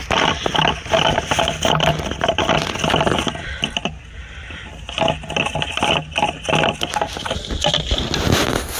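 Dense, irregular crackling and rustling close by, such as handling and movement through dry grass make, with a quieter spell about three and a half seconds in.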